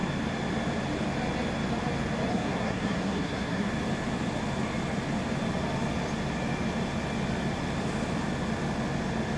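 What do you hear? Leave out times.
Fire engine's diesel engine running steadily at the scene, a constant low hum with engine tones.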